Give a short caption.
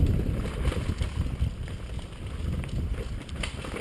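Mountain bike riding down a rough dirt trail: tyres rolling over roots and rocks, with the bike rattling and clattering and wind buffeting the microphone.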